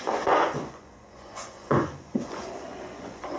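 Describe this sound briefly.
Metal tool-changing clinks and knocks as a cutter is loosened with an Allen key, pulled from a milling-machine boring head and a bigger cutter fitted.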